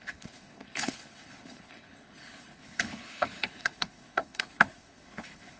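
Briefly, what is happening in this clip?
A large curved knife chopping dry tree branches.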